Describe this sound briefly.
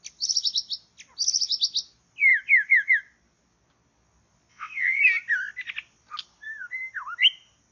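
White-rumped shama singing: rapid, varied whistled phrases and chattering notes delivered in bursts with short pauses between.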